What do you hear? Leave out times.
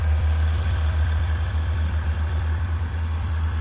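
Vehicle engine idling steadily, heard from on board as a strong, even low hum.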